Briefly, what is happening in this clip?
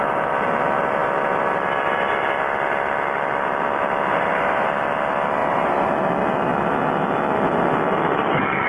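Quicksilver ultralight's engine and propeller running steadily in cruise flight.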